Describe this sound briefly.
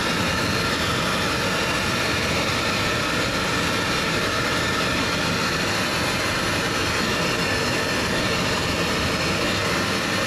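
High-velocity dog grooming dryer blowing a steady, loud rush of air through its hose onto a small dog's coat.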